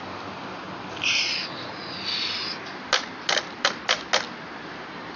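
A brief scraping rustle, then six sharp knocks in quick succession, hard taps on a hard surface.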